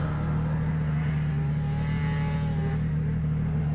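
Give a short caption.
A nearby snowmobile engine runs at a steady idle throughout. Over it.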